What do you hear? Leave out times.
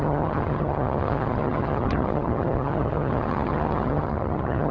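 Whitewater rapids rushing loudly and steadily around a whitewater kayak running through them, a deep, even water noise.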